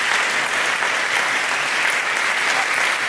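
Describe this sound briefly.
Audience applauding: many hands clapping in a steady, dense patter that neither builds nor fades.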